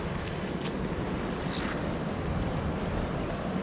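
Steady wind noise on the microphone and falling rain, with a brief falling swish about one and a half seconds in as a wet magnet-fishing rope is hauled in hand over hand through gloved hands.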